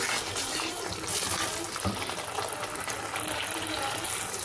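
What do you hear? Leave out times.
Chopped masala sizzling and bubbling in oil in a steel pot, stirred with a wooden spoon that scrapes and taps against the pot now and then.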